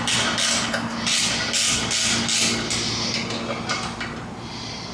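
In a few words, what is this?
ratchet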